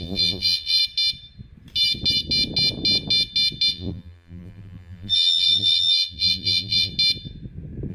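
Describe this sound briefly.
Hirisi S5 wireless carp-fishing bite alarms beeping.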